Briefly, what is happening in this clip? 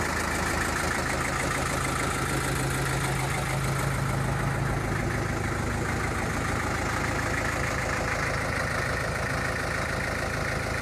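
Porsche-Diesel Master 418's air-cooled four-cylinder diesel engine idling steadily with an even knocking beat.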